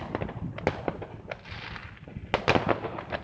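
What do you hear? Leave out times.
Fireworks going off: dense crackling and popping with many sharp bangs in quick succession.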